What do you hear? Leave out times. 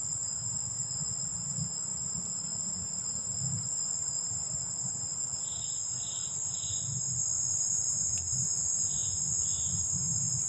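Forest insects droning in a steady, high, thin whine.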